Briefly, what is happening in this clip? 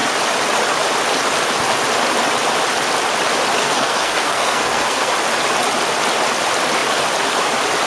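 Shallow mountain creek rushing and splashing over stones and small cascades, a steady, even water noise that does not change.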